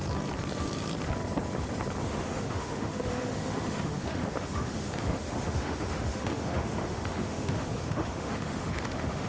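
Wind buffeting the microphone of a moving motorcycle, with the ride's engine and road noise underneath.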